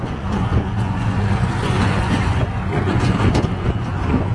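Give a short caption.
Auto-rickshaw engine running at a steady pace on the move, heard from inside the cab, with a constant rush of road and traffic noise.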